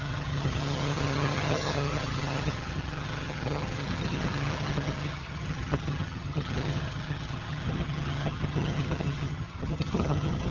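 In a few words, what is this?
scooter engine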